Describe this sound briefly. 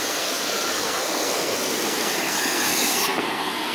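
Waterfall rushing over wide rock ledges into a creek swollen after rain: a steady, loud rush of falling water.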